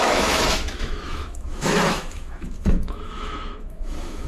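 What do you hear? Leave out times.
Plastic cross tile spacers being pushed by hand into the joints of freshly laid subway tiles: several short scuffing, sliding noises of fingers and plastic against the tile faces, and a couple of light clicks.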